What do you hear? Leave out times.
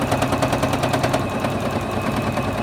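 Juki HZL-F600 (Exceed) domestic sewing machine stitching steadily during free-motion quilting: a rapid, even clatter of stitches.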